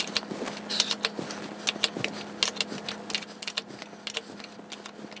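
Ratcheting wrench clicking in short irregular runs as it turns the nut of a cam bearing puller, jacking the inner cam bearing out of a Harley-Davidson Milwaukee-Eight engine case.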